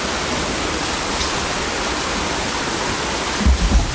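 Steady, even background hiss with no distinct events, then a few loud low bumps and rumbles near the end as the camera is handled and moved.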